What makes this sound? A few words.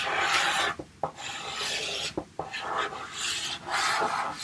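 pastel on paper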